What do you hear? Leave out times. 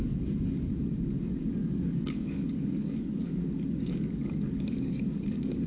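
A steady low mechanical drone, with a few faint clicks and knocks over it.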